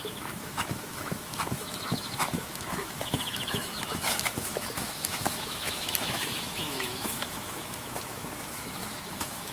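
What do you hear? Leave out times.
A dressage horse's hoofbeats on a sand arena, with scattered sharp clicks, while something chirps high and fast at times in the background.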